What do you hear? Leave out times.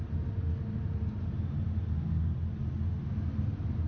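Terex RH170 front shovel excavator working, heard from inside its operator's cab: a steady low machine drone while the shovel dumps earth into a haul truck, swings back and digs into the face.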